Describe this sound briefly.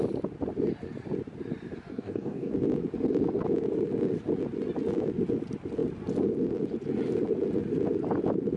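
Wind blowing across the camera microphone.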